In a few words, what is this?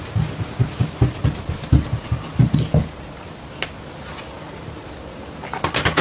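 dough handling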